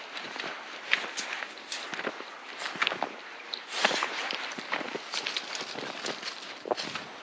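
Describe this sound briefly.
Footsteps crunching through snow: an irregular series of short crunches from walking on a snowy path.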